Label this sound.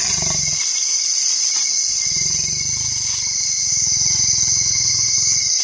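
leopard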